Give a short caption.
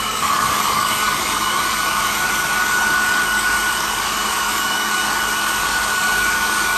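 Electric hair dryer running steadily, its motor whine holding one pitch over the rush of air.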